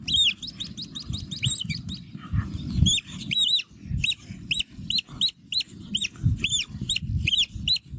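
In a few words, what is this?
fighting animals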